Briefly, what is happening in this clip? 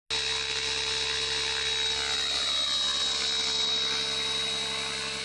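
Align T-Rex 700 radio-controlled helicopter hovering hands-off under GPS position hold: a steady high whine from its drive over the rotor hum.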